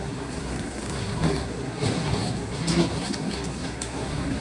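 Diesel engines of a tractor and a Tata Hitachi excavator running steadily, with a few short metallic clanks and rattles from the empty steel trailer rolling over rocky ground, the loudest about three seconds in.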